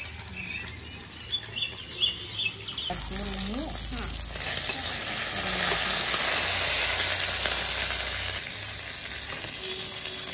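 Pieces of silver carp frying in hot oil in an iron wok, sizzling as a spatula turns them. The sizzle starts about three seconds in, is loudest in the middle and eases off near the end.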